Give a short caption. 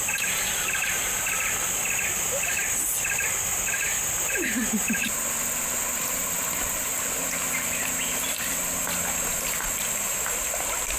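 Steady high-pitched drone of forest insects.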